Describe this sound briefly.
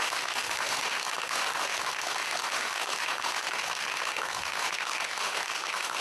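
Live audience applauding.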